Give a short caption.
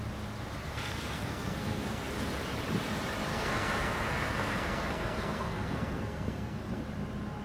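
The car ferry Okesa Maru's engines and machinery droning steadily with a constant low hum while it berths.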